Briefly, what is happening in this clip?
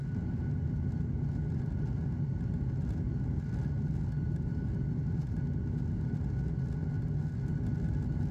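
Boeing 737-900ER's CFM56-7B turbofan engines at takeoff thrust, heard inside the cabin over the wing through the takeoff and initial climb. A steady, deep engine noise with a faint steady whine above it.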